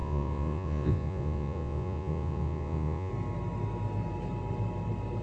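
Orange tabby cat purring steadily, close by, while being stroked and scratched under the chin, with one short falling sound about half a second in.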